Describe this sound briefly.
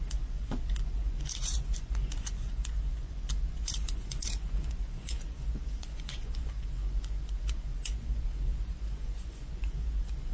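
Scattered small metallic clicks and taps as the metal arms of an adjustable-angle welding magnet and a hex key are handled.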